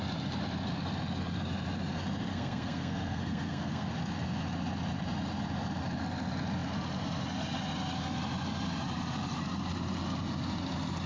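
Rice combine harvester's diesel engine running steadily while it works the field, one continuous low drone.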